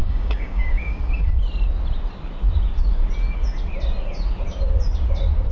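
Wind buffeting the microphone, giving a heavy, uneven low rumble, with a single sharp click near the start. A songbird sings a fast run of short, high, downward chirps, about two or three a second, from about one and a half seconds in.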